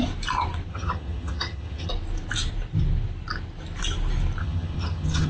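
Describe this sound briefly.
A person chewing a mouthful of chicken shawarma: soft, irregular wet mouth clicks and smacks.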